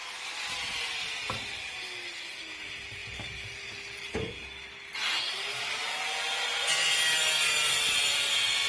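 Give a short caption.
Handheld angle grinder with a cutting disc cutting through a fibre cement sheet: a motor whine under loud, gritty cutting noise.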